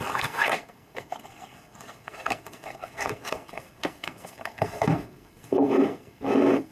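A cardboard watercolour paint box being handled: a series of short scrapes and rattles of cardboard and the plastic paint tray, the loudest about half a second in and again between four and a half and six and a half seconds in, when the box is put down on the table.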